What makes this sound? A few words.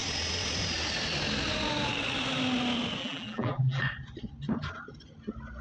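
table saw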